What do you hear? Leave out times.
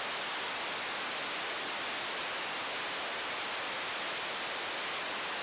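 Loud, perfectly even static hiss spread across all pitches.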